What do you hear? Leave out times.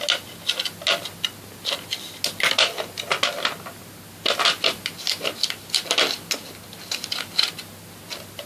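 Tabby cat licking close to the microphone.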